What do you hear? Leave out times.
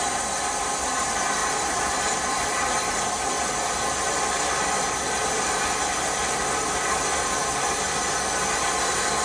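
Rebuilt Bulleid West Country class steam locomotive 34028 standing with steam hissing loudly and steadily from beneath it.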